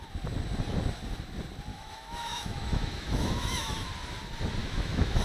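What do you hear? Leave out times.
Micro quadcopter's motors and propellers whining, the pitch wavering up and down as it flies.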